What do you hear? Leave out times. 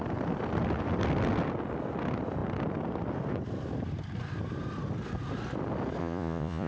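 Wind rushing steadily over the microphone of a moving motorcycle, with the motorcycle's engine running under it.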